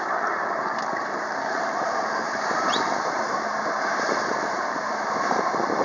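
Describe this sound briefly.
Jet ski engine running steadily while it drives a flyboard through its hose, with the rush of the water jets.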